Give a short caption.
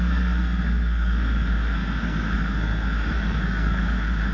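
Light single-engine propeller aircraft's piston engine and propeller droning steadily over a constant rush of air, on a full-flap landing approach.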